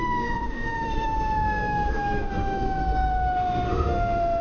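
Federal Q mechanical siren winding down, its wail falling slowly and steadily in pitch, heard from inside the fire engine's cab over the truck engine's low rumble.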